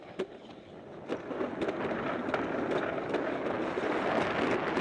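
Summer luge sled sliding and rattling down its track, the rumble of the sled on the track mixed with wind on the microphone growing steadily louder as it picks up speed. A few sharp knocks sound in the first second and a half, as the sled runs over bumps or joints in the track.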